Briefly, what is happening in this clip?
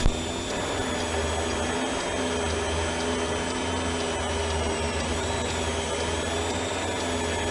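A World Rally Car's turbocharged 1.6-litre four-cylinder, heard from inside the cockpit, running at low revs as the car rolls almost to a stop.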